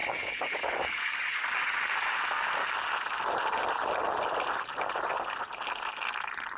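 A freshly cast aluminum bronze ingot being quenched in a bucket of water: a few crackles, then a steady hiss of boiling water that swells and fades as steam comes off.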